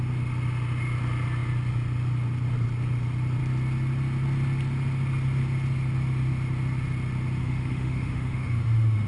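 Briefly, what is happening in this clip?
ATV (quad bike) engine running steadily under way on a dirt track.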